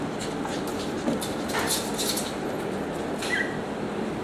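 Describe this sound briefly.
Small puppies (Chihuahua and Pomeranian) making short high-pitched yips while playing.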